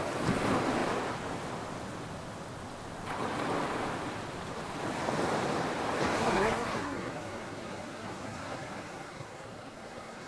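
Small ocean waves breaking and washing up on a sandy beach, surging about every three seconds, then fading out near the end.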